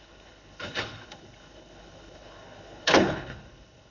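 A door: a lighter click or knock about a second in, then the door slammed shut about three seconds in, its loud bang dying away quickly.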